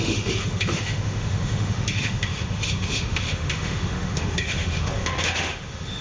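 Metal spatula scraping and clanking against a large iron wok in quick repeated strokes, over a steady low hum. The scraping stops about five and a half seconds in.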